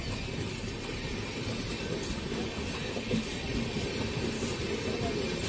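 Indian Railways passenger coaches passing close by at speed: a steady rumble of wheels on the rails with scattered clacks over the rail joints.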